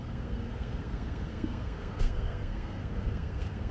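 Street traffic ambience: a steady low rumble of road traffic, with one sharp click a little past halfway.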